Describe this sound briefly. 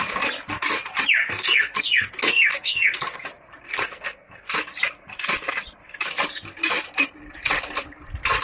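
Hand water pump worked in quick strokes.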